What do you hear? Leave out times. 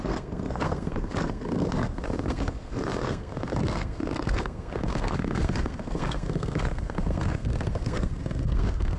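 Footsteps crunching on packed snow, with clothing rustling against the microphone.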